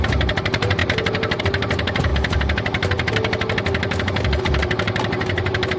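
Small fishing boat's engine running under way, a loud, steady, rapid even knocking.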